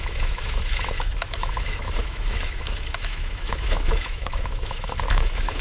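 Wind buffeting the microphone of a moving bicycle rider, a heavy low rumble with hiss, over many small clicks and rattles from the bike on a rough road.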